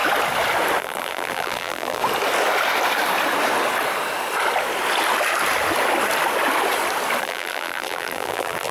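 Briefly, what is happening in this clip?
Water rushing and splashing along the hull of a sailing yacht under way, mixed with wind on the microphone.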